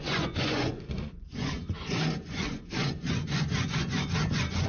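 Pull saw cutting through the end of an axe handle and its wooden wedge, in quick back-and-forth strokes of about three or four a second, with a brief pause about one and a half seconds in. It is trimming the excess wood left standing above the axe head after wedging.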